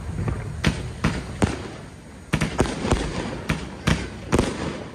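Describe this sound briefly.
Aerial fireworks shells bursting in a rapid series of bangs, each with a rolling echo.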